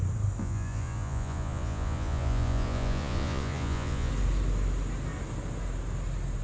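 Steady low outdoor rumble that swells a few seconds in and fades near the end, over a constant high insect buzz.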